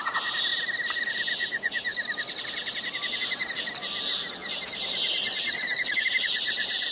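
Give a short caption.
Insects, crickets or bush crickets, chirping together in fast, steady trills.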